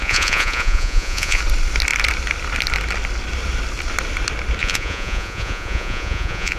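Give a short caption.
Wind buffeting the microphone of a handlebar-mounted camera on a mountain bike ridden fast in a group, over the steady rush of tyres on a paved track.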